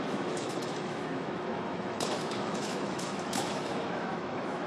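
Steady hiss of a large indoor hall with two sharp cracks, the louder about two seconds in and a second about a second later.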